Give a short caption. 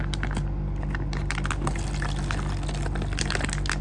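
A thin plastic pouch crinkling and crackling in the hands as water is squeezed out of it and trickles into the plastic tray of a self-heating rice bowl.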